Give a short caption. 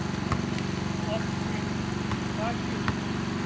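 A steady low motor hum throughout, with a few sharp thuds of a basketball bouncing on the asphalt driveway and hitting the hoop, and players' voices calling out now and then.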